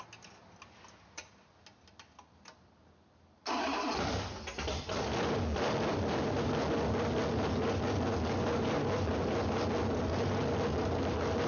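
512 cubic inch big block Mopar V8 on an engine run stand firing suddenly about three and a half seconds in, then running loud and steady through open headers after a brief stumble. It runs on fuel squirted into the carburetor, and it wants a lot of fuel to stay alive.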